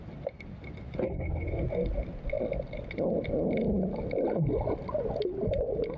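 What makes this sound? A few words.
water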